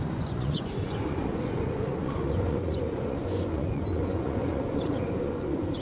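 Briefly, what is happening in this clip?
Outdoor ambience: small birds chirping in short, scattered calls over a steady low rumble.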